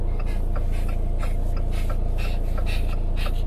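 Elderly Shih Tzu panting fast, about four short breaths a second, over the steady low rumble of a car cabin; the dog is hot and worn out.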